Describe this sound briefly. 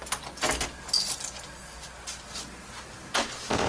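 Keys jangling and small clicks at a front door.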